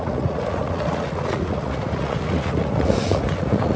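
A cart driving along a grassy track, a steady rumble of the ride with wind buffeting the microphone.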